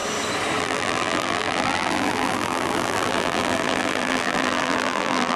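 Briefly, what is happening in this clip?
Siemens Desiro diesel multiple unit passing close by: its diesel engine hum and the wheels on the rails swell as it goes past.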